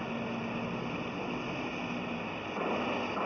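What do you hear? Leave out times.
Steady rush of water from a river's falls, with a few sharp knocks.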